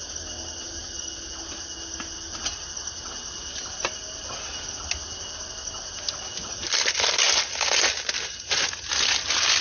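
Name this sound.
plastic packaging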